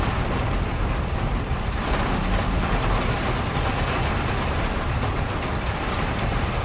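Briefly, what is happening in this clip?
Steady rain on a window, over a constant low rumble of freeway traffic.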